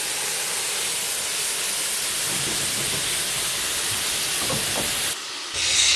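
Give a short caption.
Austerity saddle-tank steam locomotive hissing steadily.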